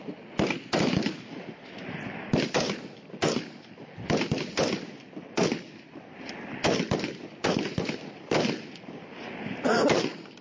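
Rifle fire: about twenty single shots at an uneven pace, some coming in close pairs.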